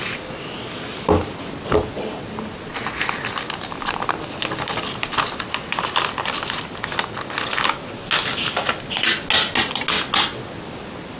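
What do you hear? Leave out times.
Clear plastic shrink wrap and a sealed plastic pouch being peeled and torn off a phone's retail box, crinkling and crackling in irregular bursts with pauses between.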